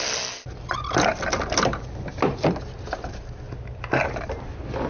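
An electric ratchet runs out a 7 mm ignition-coil bolt and stops about half a second in. Scattered light metallic clicks and clinks follow as the loosened bolts and coils are handled.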